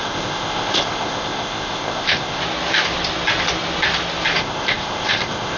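Hands and fingers tapping against each other while signing in sign language: about ten light, irregularly spaced clicks over a steady low hum and hiss.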